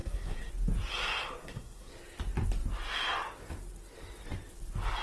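A man breathing hard during exercise, three heavy breaths about two seconds apart, with dull thuds of bare feet landing on a wooden floor between them.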